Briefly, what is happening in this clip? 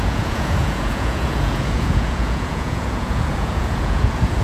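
Steady noise of city road traffic with a low rumble.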